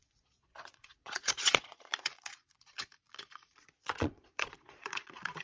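Small cardboard boxes of gel nail polish being handled and pulled out of their packaging box: irregular rustling, scraping and tapping of card, starting about half a second in.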